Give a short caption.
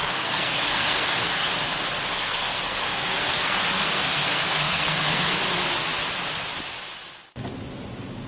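Strong gusting wind rushing through palm trees, a loud steady rush of noise.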